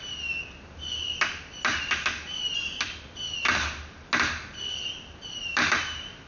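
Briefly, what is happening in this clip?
Fireworks display: aerial shells bursting with repeated sharp bangs over dense crackling from crackling stars.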